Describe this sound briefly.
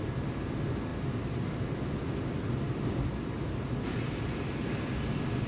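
Seoul Subway Line 4 IGBT-inverter electric train running, heard inside the passenger car as a steady low rumble of wheels and running gear.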